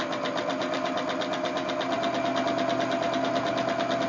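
Janome domestic sewing machine running continuously for free-motion stitching, the needle going in a rapid, even rhythm over a steady motor whine as the fabric is moved back and forth to shade in a design.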